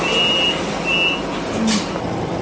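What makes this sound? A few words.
bus door beeper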